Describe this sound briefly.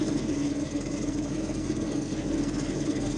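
Mahindra tractor's diesel engine running steadily while pulling a brush hog (rotary cutter) through tall grass.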